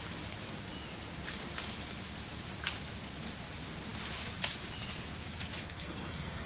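Forest ambience: a steady hiss with a few sharp clicks, the loudest about two and a half seconds in, and a few brief high chirps.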